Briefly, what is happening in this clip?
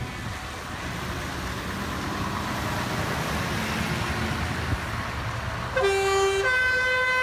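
Scania lorries driving slowly past on a wet road, diesel engines running with tyre hiss.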